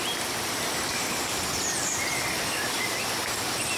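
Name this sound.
forest ambience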